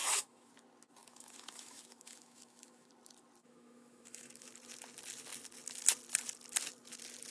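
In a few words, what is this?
packaging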